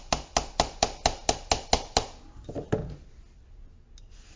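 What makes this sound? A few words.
hammer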